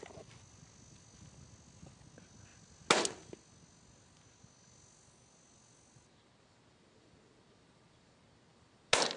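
Two rifle shots about six seconds apart, each a sharp crack followed by a brief rolling echo.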